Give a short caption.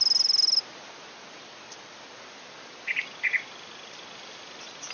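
Steady high-pitched drone of insects, with short bird calls breaking in.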